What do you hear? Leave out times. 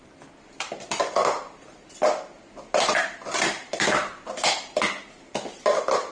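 Plastic speed-stacking cups clattering as they are rapidly stacked up into pyramids and swept back down in a timed cycle stack, in quick bursts of clicks and clacks with short lulls between sequences.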